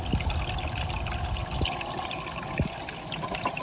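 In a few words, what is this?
aquarium filter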